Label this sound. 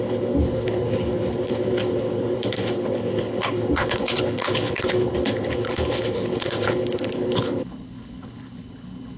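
slime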